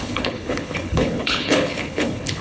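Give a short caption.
Close-up eating sounds: wet, irregular smacking clicks of chewing, along with fingers mixing soft food on a plate.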